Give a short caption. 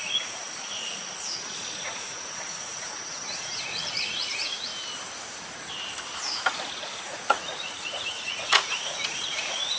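Steady high-pitched insect drone holding two tones, with short bird chirps now and then and a few light knocks.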